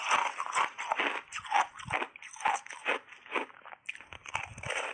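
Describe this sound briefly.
Close-miked crunching of refrozen ice chunks coated in matcha and milk powder, bitten and chewed in the mouth.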